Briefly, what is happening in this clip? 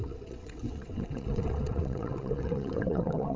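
Muffled underwater sound from a camera submerged over a reef: a steady low rush and gurgle of moving water against the housing.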